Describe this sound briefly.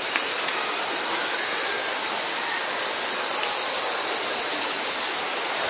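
Insects trilling.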